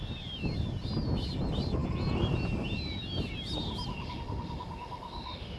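Many short chirping bird calls over a steady low rumble, starting abruptly just after the start, with a rapid buzzy trill joining in about halfway through.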